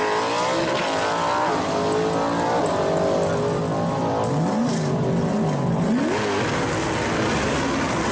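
1969 Camaro Z28 drag car's engine revving at the starting line, its pitch sweeping up and down several times. Near the end it is held at high revs as the rear tires spin in smoke.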